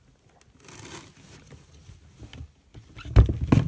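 Hand rummaging through fresh produce in a cardboard box: faint rustling at first, then from about three seconds in a quick run of knocks and bumps as the vegetables are shifted.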